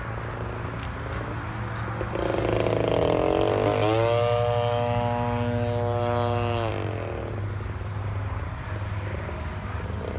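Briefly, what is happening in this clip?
Gas engine of a radio-controlled Ultra Hots model airplane.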